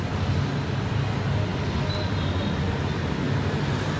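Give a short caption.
Steady low background hum, with no distinct events.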